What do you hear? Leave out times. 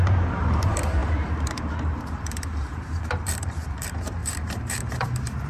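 Light metallic clinks and clicks of hand tools and battery-cable hardware being handled.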